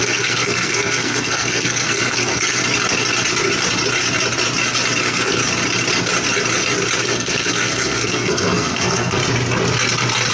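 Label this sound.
pellet mill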